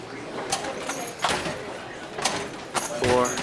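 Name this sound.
basketball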